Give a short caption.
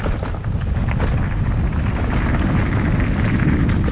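Wind buffeting the microphone over the rattle of a mountain bike rolling on a rough trail.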